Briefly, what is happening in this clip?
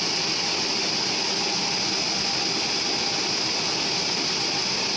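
Band sawmill running and sawing through a mahogany beam: a loud, steady machine noise with a strong high hiss, shifting slightly in tone a few times as the cut goes on.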